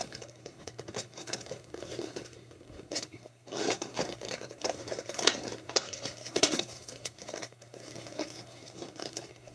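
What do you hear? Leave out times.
Stiff clear plastic toy packaging crinkling and crackling in irregular bursts as it is handled and a toy is worked out of it.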